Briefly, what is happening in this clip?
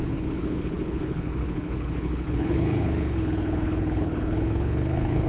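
KTM 1290 Super Duke R's V-twin engine running under way, its pitch rising and falling with the throttle, with a few brief breaks in the note.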